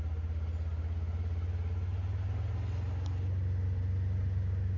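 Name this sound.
vehicle engine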